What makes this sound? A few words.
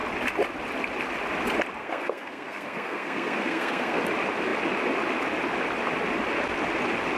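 river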